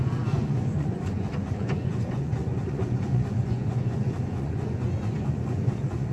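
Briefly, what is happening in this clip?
Miniature live-steam train running on its track: a steady low rumble of the locomotive and cars, with scattered sharp clicks from the wheels over the rails.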